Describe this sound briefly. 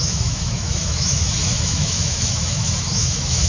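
Outdoor ambience.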